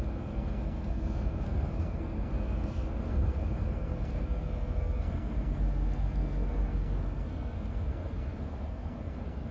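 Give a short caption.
Cabin sound of a Scania N280UB CNG city bus under way.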